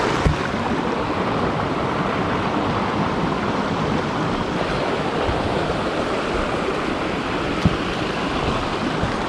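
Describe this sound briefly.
Mountain stream rushing over boulders and small cascades, a steady rush of water.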